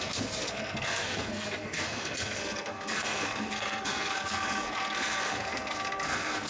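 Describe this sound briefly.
Gainsborough vertical sachet packaging machine running while it makes empty sachets.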